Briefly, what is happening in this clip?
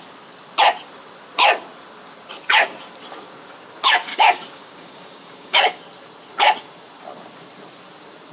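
Boston Terrier puppy barking at a cat-shaped foil balloon.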